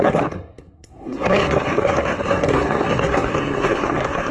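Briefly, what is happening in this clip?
Countertop blender on its lowest speed coarsely chopping chunks of onion, carrot and celery: two short bursts.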